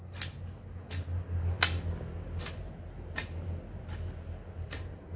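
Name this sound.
garden tool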